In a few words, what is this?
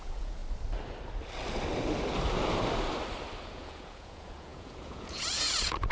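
waves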